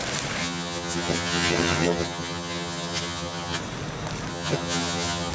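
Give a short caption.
Sounds of a street-food stall: scattered sharp clicks and crackles over a steady background of noise and a low hum.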